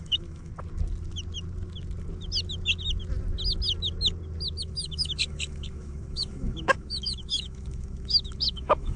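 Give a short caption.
Chickens, with many short high-pitched cheeps running on throughout.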